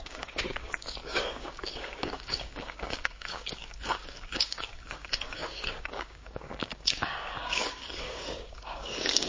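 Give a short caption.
Close-miked biting and chewing of deep-fried, crumb-coated cakes: a dense, continuous run of crisp crunching crackles from the fried crust between wetter chewing sounds.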